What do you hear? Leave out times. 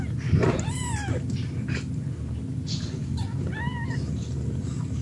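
Newborn kittens mewing: several short, high, thin mews that rise and fall, while they nurse from their mother.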